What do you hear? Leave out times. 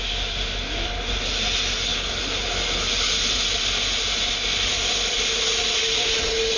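Qube 1100 class diesel locomotive passing close by as a light engine.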